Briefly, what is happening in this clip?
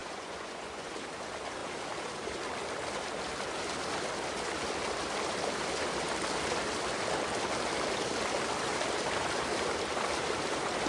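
Steady sound of running, splashing water.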